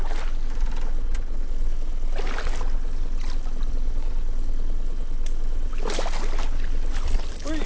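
Gold-spotted rock cod splashing at the surface beside a small aluminium boat as it is drawn in and lifted aboard on the line, over a steady low rumble. About a second before the end, a man's voice rises into a drawn-out exclamation that falls in pitch.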